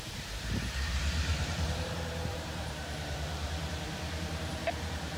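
EMD GP38-2 diesel-electric locomotive's 16-cylinder two-stroke engine running as it approaches, pulling a single car: a low, steady, pulsing hum that comes in about half a second in and holds.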